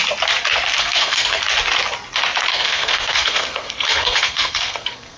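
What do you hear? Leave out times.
Typing on a computer keyboard.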